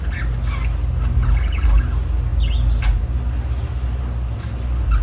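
Pet budgerigars chirping and chattering in short, scattered calls, over a steady low hum.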